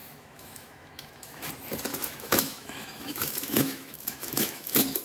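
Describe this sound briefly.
Plastic courier bag and packing tape being torn and crinkled open by hand.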